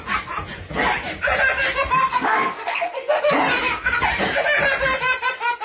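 A toddler laughing in repeated bursts of giggles.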